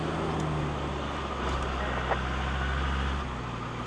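Land Rover Discovery driving along a dirt four-wheel-drive track: steady engine drone under tyre and road noise, the engine note getting louder for a couple of seconds in the middle, then easing off.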